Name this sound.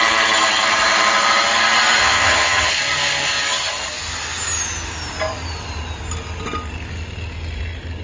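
angle grinder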